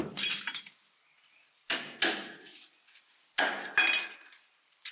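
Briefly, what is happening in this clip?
A cleaver chopping the ends off ears of fresh corn on a round wooden chopping block.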